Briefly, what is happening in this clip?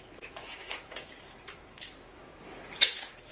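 Close-miked eating of a doner wrap and fries.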